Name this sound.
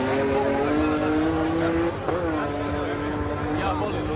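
race car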